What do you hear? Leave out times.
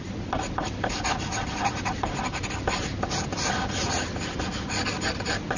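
Pencil sketching on paper: continuous scratchy strokes rubbing across the sheet.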